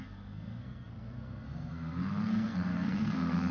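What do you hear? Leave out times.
Off-road motorcycle engines revving and passing on a dirt track, the pitch rising and falling with each throttle change.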